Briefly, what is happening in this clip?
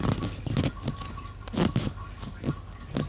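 Handling noise close to the microphone as a person shifts and settles: scattered, irregular clicks and crackles.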